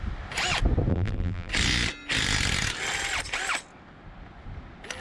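Ridgid cordless power tool running in several short bursts, speeding up and slowing down, as it backs bolts out of the tractor's frame.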